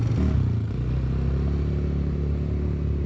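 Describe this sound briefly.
Quad bike (ATV) engines running.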